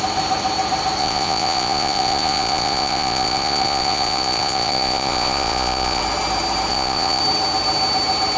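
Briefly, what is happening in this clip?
Hoover washing machine in its final spin with an unbalanced load.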